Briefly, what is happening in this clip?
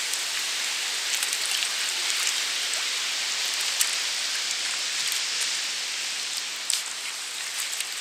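Sea water splashing and rushing against a kayak's hull in choppy water.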